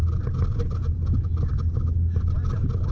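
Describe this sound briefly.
Nissan pickup truck driving in four-wheel drive low over a rough, slushy road, heard from inside the cab: a steady low engine and drivetrain drone with scattered knocks and scrapes.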